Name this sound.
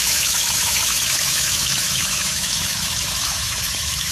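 running water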